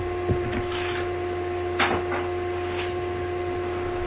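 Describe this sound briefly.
Steady electrical hum, with a few faint short clicks or rustles scattered through it.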